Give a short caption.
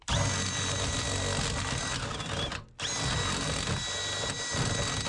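Scattered clicks and knocks of tool handling.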